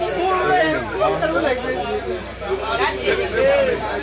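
Several people talking at once, their voices overlapping in a crowd's chatter, over a steady low hum.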